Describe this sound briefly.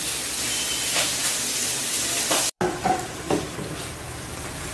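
Pork belly frying in hot oil in a pan: a steady sizzle with scattered pops of spitting oil.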